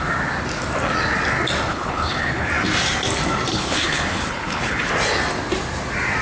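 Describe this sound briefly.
Hand eating from a stainless steel plate: fingers mixing and scraping rice against the steel, chewing and mouth sounds, with scattered sharp clicks. Several harsh calls come and go in the background.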